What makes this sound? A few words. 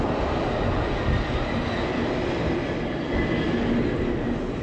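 e-bike ride noise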